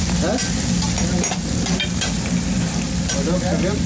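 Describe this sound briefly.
Corn masa picadas frying in oil on a flat-top griddle, a steady sizzle.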